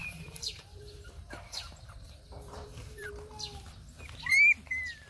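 Puppies whimpering softly in thin, high, wavering whines, with one sharp high yelp about four and a half seconds in that trails off into a falling whine.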